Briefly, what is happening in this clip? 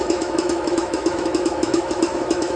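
Electric stand mixer running steadily with its dough hook kneading yeast bread dough in a stainless steel bowl: a constant motor hum with a fast rattle.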